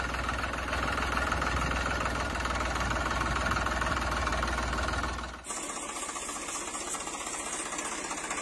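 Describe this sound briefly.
Tractor engine running steadily with a deep low rumble.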